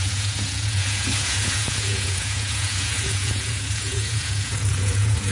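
Shallots, garlic and sliced red chilies sizzling steadily in hot oil in a nonstick frying pan as they are stir-fried with a wooden spatula, over a constant low hum.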